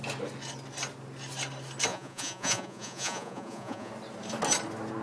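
Irregular metallic clicks, rattles and knocks from hands fitting a V-belt onto the alternator pulley and shifting the alternator on its mounting bracket, with a steady low hum underneath.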